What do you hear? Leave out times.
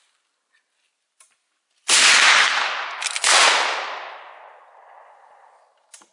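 Gunshots from a replica Winchester Model 1894 lever-action rifle in .38-55, loaded with black powder cartridges.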